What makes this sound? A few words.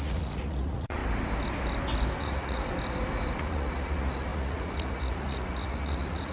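cricket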